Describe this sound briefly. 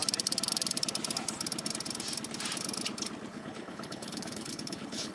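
Outboard motors of a sport-fishing boat running steadily at a slow trolling idle.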